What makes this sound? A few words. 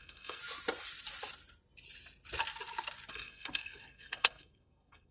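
chewing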